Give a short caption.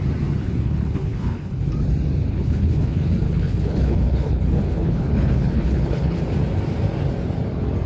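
A steady low rumble.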